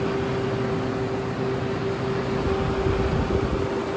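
Walk-in cooler evaporator fans running: a steady whir with one steady tone through it.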